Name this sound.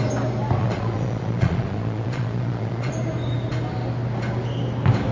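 basketball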